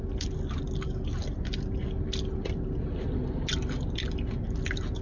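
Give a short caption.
A crunchy clay ball crunching in scattered, irregular crackles.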